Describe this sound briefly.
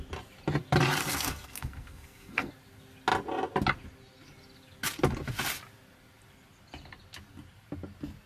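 Clicks and knocks of a hot sandwich maker being closed and handled.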